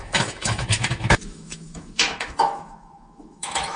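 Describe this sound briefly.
Hands working on a clothes dryer's cabinet and parts: a run of clicks, knocks and rattles.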